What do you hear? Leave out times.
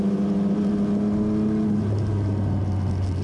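Motorcycle engine heard on board while riding. Its note climbs under acceleration and drops back at each gear change or roll-off, over and over.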